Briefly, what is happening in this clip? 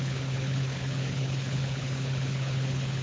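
Steady low machine hum with a constant hiss over it, unchanging throughout, as from a small motor running continuously.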